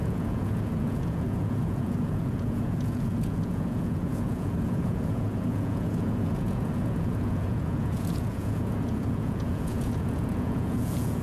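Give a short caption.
Car driving on a snowy road, heard from inside the cabin: a steady rumble of engine and tyres. A few brief ticks break in now and then.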